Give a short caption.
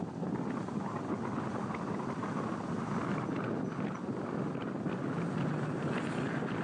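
Wind noise on the microphone of a moving car, over the steady sound of the car driving along the road.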